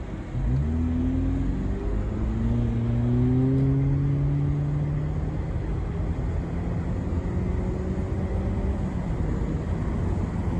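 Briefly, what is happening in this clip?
Car engine pulling away and picking up speed, heard from inside the cabin.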